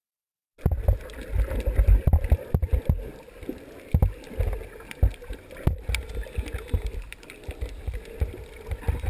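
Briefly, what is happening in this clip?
Underwater sound picked up by a camera held below the surface while snorkeling.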